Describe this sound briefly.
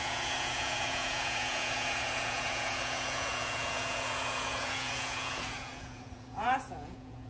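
Handheld hair dryer running steadily on its high setting, blowing wet acrylic paint across a canvas.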